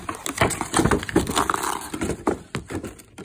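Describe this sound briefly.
A cardboard figure box with a clear plastic window being handled: a few scattered taps and clicks.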